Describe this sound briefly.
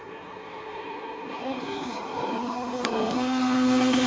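Ford Fiesta R5 rally car approaching flat out on a gravel stage, its engine holding a steady high note and growing steadily louder.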